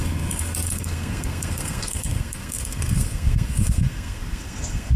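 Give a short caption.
A flat metal sheet laid over a brick fire pit as a lid.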